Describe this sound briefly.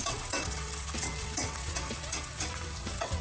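Eggs, green onion and tortilla pieces sizzling in a stainless steel frying pan.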